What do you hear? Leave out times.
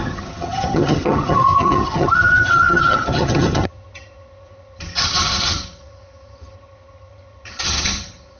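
A man whistling a wavering tune over knocks and scraping from hand-tool work on a steel bar.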